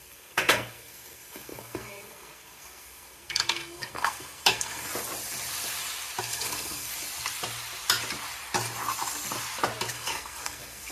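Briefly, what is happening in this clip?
Raw chicken pieces tipped into a pot of hot oil-fried masala and stirred with a metal spatula. The meat sizzles and frying hisses as it is turned.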